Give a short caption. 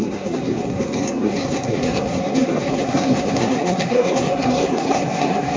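Hand-cranked centrifugal honey extractor spinning honeycomb frames inside its steel drum, a steady whirring rumble.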